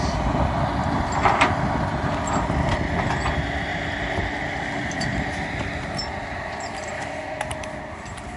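Flatbed tow truck's engine running steadily with a low rumble, growing quieter over the second half, with a single sharp clink a little under one and a half seconds in.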